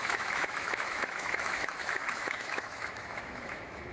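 Audience applauding with many hands clapping, the applause thinning out and fading in the last second.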